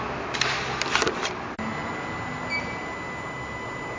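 A few short clicks and rustles of handling in the first second and a half. After an abrupt cut, quiet workshop room tone with a faint, steady high-pitched whine.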